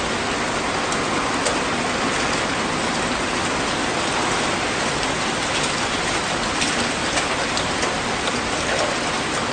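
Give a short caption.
Heavy rain falling, a steady even hiss.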